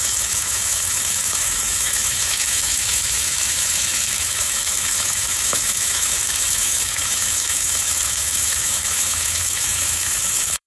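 Marinated spare ribs sizzling in oil on a small rimmed iron griddle over a portable gas stove: a steady frying hiss with small crackles, which cuts off suddenly near the end.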